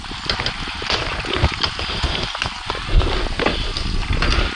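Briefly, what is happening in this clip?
Mountain bike ridden over a rough forest trail, heard from a camera on the rider: a steady rumble of rolling and handling noise with frequent sharp clicks and rattles from the bike.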